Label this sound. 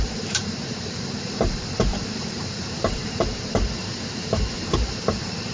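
hammer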